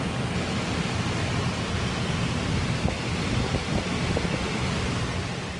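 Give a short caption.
Air handler blower driven by a newly fitted PSC (capacitor) motor, running: a steady rush of moving air over a low hum.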